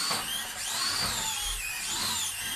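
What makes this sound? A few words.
robot vacuum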